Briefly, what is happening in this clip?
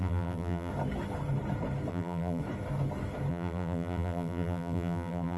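Beko WM8120 front-loading washing machine running during a test wash.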